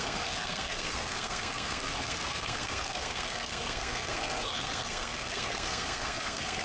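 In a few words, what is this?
water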